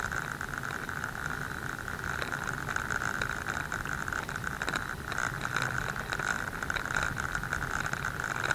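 Bicycle riding over pavement as heard from a bike-mounted camera: steady road and tyre noise with continual fine rattling from the mount, over a constant high-pitched hum.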